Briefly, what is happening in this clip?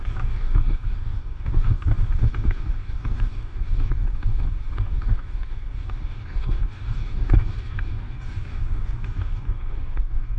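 Bicycle riding over a rough dirt-and-gravel road: wind rumbling on the camera's microphone, with constant rattling and crunching of tyres and frame over loose stones.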